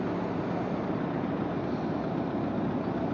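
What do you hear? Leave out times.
Large RO-RO car carrier's diesel engines and funnel exhaust giving a steady, even rumble and hiss as the ship leaves port.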